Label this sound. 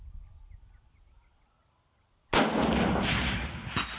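rifle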